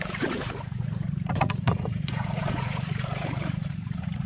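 A small motor runs with a steady low drone under splashing water. A few sharp knocks of bamboo crab traps being handled come about one and a half seconds in.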